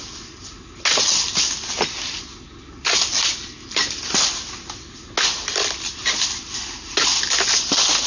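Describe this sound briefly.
Steel dodos chisel on a long pole chopping through oil palm frond bases during pruning.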